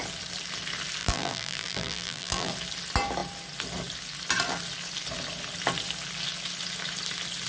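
Potatoes, carrots and green stalks frying in oil in an aluminium wok, giving a steady sizzle. During the first six seconds a perforated metal skimmer knocks and scrapes against the wok about six times as the vegetables are stirred in; after that only the sizzle goes on.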